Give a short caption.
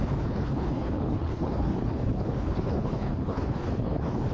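Steady road noise of a car driving at highway speed: low tyre rumble and wind noise, even and unchanging.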